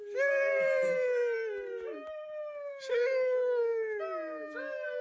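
A dog howling in a series of long calls, each one sliding down in pitch, with new howls starting about every second or two and sometimes overlapping.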